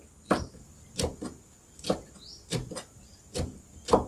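A kitchen knife chopping kaffir lime peel on a thick wooden chopping block: about six sharp knocks, roughly one every three-quarters of a second.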